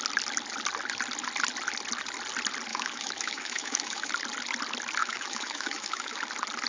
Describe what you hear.
Soundscapes > Nature
Medium Stream small drops
stream, water, waterstream, drops, river, trickle